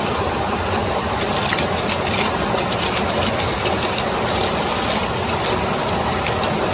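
Steady rushing of a waterfall and river, with aluminium foil crinkling and crackling as it is folded around fish.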